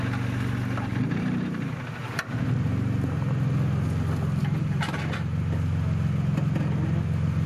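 Off-road competition 4x4's engine running under load as it crawls up a rocky gully on a winch line, wavering at first, then a sharp click about two seconds in, after which it runs louder and steadier.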